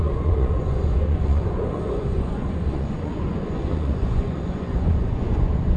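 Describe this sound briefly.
Marmaray commuter train running on the track beside the platform.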